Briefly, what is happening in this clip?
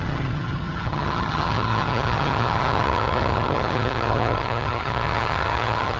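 Skis sliding and carving on groomed snow, with steady wind rushing over the camera microphone from the speed of the descent.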